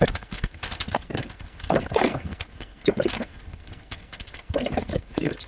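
Loose plastic Lego Technic pieces clicking and rattling as a hand rummages through them in a tray: a string of irregular small clicks.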